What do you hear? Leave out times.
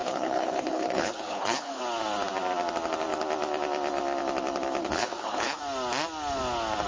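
Freshly ported and rebuilt McCulloch Super Pro 70 two-stroke chainsaw, with no bar or chain fitted, running continuously.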